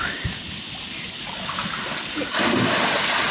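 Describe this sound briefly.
A child jumping into a swimming pool.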